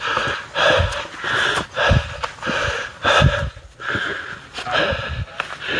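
A person breathing hard close to the microphone, short rasping breaths in and out about twice a second: out of breath from a steep climb at high altitude.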